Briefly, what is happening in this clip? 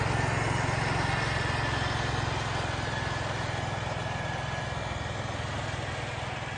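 1969 Ford 140 garden tractor's engine running steadily under load with its mower deck spinning, mulching dry leaves.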